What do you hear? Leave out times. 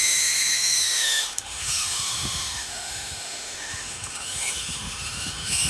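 Electric motors and gear trains of 1/24-scale SCX24 rock crawlers whining as they climb a slippery dirt slope. The whine comes in spurts that rise and fall with the throttle, with a few loud steady stretches that cut off suddenly.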